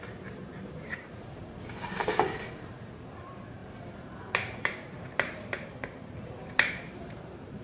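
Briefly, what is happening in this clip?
Kitchen knife slicing through a steamed dhokla, the blade clicking and tapping sharply against the plate in little clusters with each cut.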